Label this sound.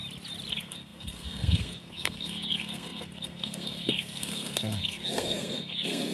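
chirping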